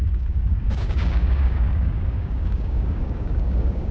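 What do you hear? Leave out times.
Underwater explosions in open water: a deep continuous rumble.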